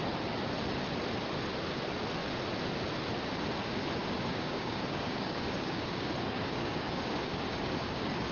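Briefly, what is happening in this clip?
River water rushing over a rocky rapid close by: a steady, unbroken whitewater rush with no change in level.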